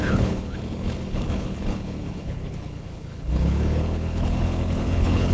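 Honda Helix scooter's 250 cc single-cylinder engine under way. It eases off about half a second in, then the throttle opens again about three and a half seconds in and the engine note comes up louder and rises in pitch.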